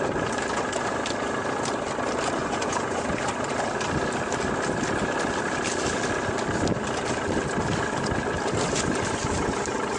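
Small boat's outboard motor idling steadily, with scattered light clicks and knocks as the crab-pot line is hauled in hand over hand across the aluminum hull.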